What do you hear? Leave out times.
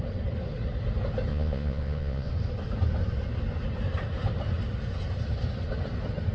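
Double-stack intermodal well cars loaded with shipping containers rolling past on the rails, a steady low rumble of wheels on track with a few faint clicks.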